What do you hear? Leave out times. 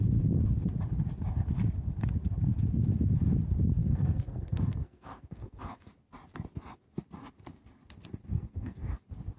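Colt loping circles on a lead line over sand: muffled hoofbeats and scattering sand, with light clicks and ticks.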